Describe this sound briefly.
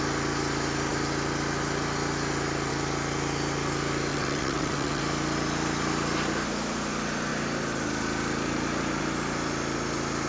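Wood-Mizer LT15 Wide bandsaw mill's engine running at a low, steady idle.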